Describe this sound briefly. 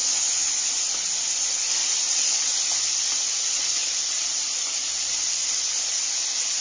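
Small turmeric-coated fish frying in hot oil in a steel wok: a steady, even high sizzle.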